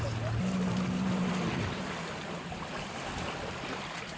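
Wind on the microphone and small lake waves at the shore make a steady rushing noise. A low motor hum runs under it at first, jumps up in pitch about half a second in and fades out by about two seconds.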